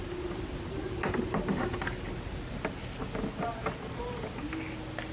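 Light clicks and taps of a power cord and the plastic housing of a slow cooker being handled as the cord is tucked into its cord wrap, with a few sharper clicks about a second in and again near the end.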